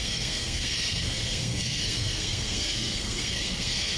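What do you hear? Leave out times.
A dense chorus of night-singing insects.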